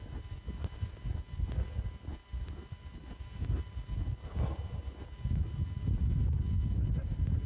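Footsteps crunching through snow, with uneven low rumbling on the phone's microphone that grows louder in the last couple of seconds.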